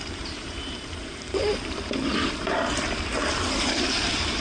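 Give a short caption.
A long metal ladle stirring and scraping mutton and onions frying in a large aluminium pot, with sizzling from the hot oil.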